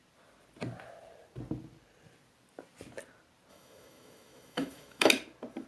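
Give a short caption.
A few soft clicks and knocks from small objects being handled close to the microphone, with quiet stretches between them.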